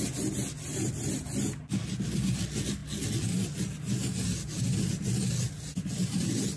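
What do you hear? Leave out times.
Small paint roller rolling wet paint onto a kitchen island's cabinet panel.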